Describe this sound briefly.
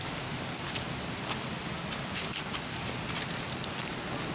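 Dry fallen leaves rustling, with a few sharp crackles now and then over a steady low background noise.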